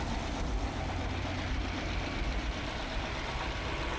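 Small-block Chevy V8 running steadily on an engine stand with its oil pan lowered, the crankshaft turning without sitting in oil.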